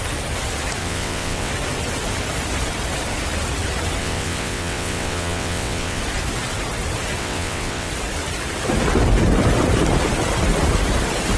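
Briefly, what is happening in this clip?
Heavy rain pouring steadily.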